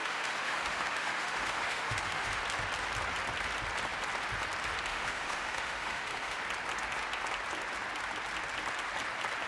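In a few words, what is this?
audience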